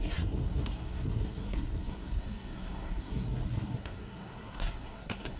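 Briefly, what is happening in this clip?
A basketball bouncing on a concrete driveway as a player dribbles: sharp thuds at uneven spacing.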